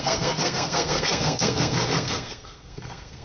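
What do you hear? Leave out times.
Handsaw cutting through soft pine, quick back-and-forth strokes in five runs with short pauses between them.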